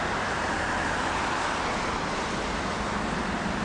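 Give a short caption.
Road traffic on a wet multi-lane street: a steady hiss of tyres on wet asphalt mixed with car engines passing.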